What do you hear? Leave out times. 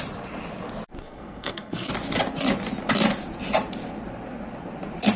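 Knife cutting into a raw butternut squash on a metal tray.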